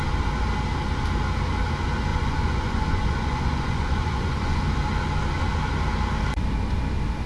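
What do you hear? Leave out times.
Steady low rumble and hum inside an Akita Shinkansen Komachi passenger car.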